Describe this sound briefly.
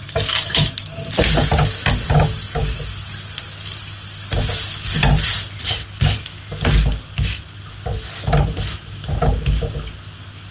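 Pancake frying in a non-stick frying pan with a light sizzle.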